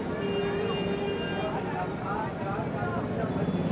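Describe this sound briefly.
Busy street ambience of voices and traffic, with vehicle horns sounding.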